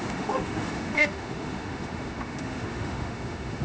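Surf breaking and washing against a breakwater's concrete blocks, a steady rushing wash with wind on the microphone. Two brief, short pitched calls sound about half a second and a second in.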